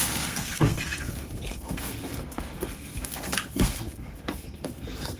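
A bite into a flaky-pastry chicken tikka pasty, with a faint crunch just after the start, then quiet chewing with a few soft crackles of the pastry.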